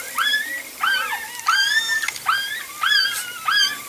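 Newborn Chinese Crested puppy squeaking and whimpering during bottle-feeding: a string of short, high, thin cries, each rising and then falling in pitch, about three a second.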